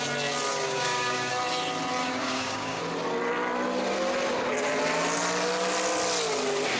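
Mercedes-Benz Sauber C11 Group C prototype's biturbo V8 running at racing speed, its note climbing steadily for several seconds, then falling sharply about six and a half seconds in as the car goes past.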